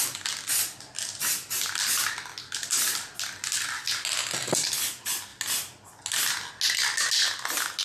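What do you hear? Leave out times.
Aerosol spray paint cans spraying in many short hissing bursts with brief gaps between them, as the paint is laid down in quick strokes.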